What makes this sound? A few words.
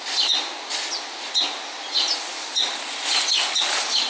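bird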